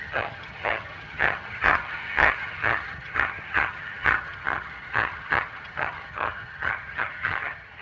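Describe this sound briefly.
Denver & Rio Grande Western narrow-gauge K-36 2-8-2 No. 483 steam locomotive working slowly.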